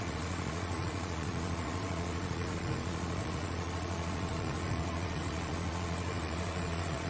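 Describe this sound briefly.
Steady drone of a scrap car baler's hydraulic machinery running while its grab crane holds and swings a car body.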